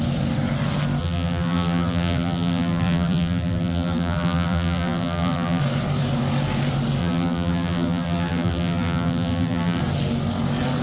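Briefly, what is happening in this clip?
A pack of dirt-track race cars' V8 engines running around the oval together, a loud, steady drone that holds an even pitch.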